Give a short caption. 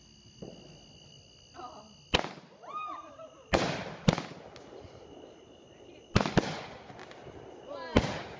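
Consumer aerial fireworks lit on the ground going off: a hiss.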